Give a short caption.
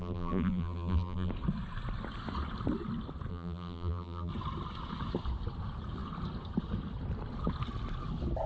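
Muffled underwater water noise picked up with the microphone submerged: a steady low rumble of moving water with faint gurgling and scattered small clicks.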